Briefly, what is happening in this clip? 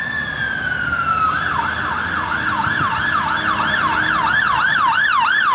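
Siren of a Dublin Fire Brigade turntable ladder fire engine on an emergency call: two slow rising-and-falling wails.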